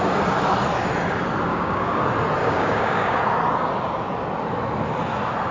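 A steady rushing noise with no clear pitch that swells over the first few seconds and eases off toward the end.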